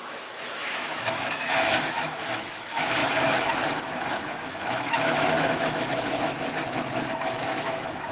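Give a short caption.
Power drill turning a hole saw through a metal panel.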